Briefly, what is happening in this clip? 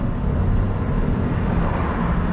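Steady engine and road rumble inside the cabin of a Hyundai car being driven in stop-and-go city traffic.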